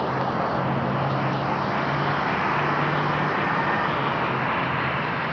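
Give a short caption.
Steady road traffic: engines and tyres making a continuous rumble with a low hum, and no sharp sounds.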